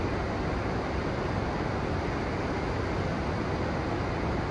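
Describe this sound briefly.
River water rushing, a steady, unchanging rush of flowing water.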